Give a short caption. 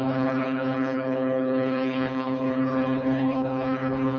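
Cruise ship's horn sounding one long, steady blast.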